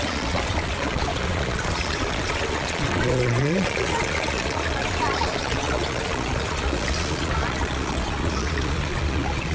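Small spring-fed stream trickling over rocks, a steady wash of running water from a flowing trail water source. About three seconds in, a person's voice gives a brief rising hum.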